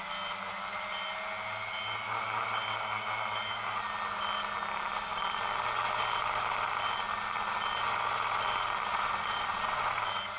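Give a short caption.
Quanum Nova quadcopter's motors and propellers whining, heard close from the camera on the drone.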